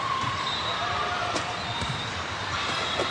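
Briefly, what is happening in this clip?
Volleyball being played in a large echoing hall: ball hits and bounces thumping now and then amid steady chatter and shouts from players and spectators.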